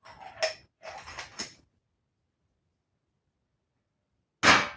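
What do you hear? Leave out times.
Metal tools knocking against the aluminium crankcases of a 1991 Honda CR250R two-stroke engine being assembled.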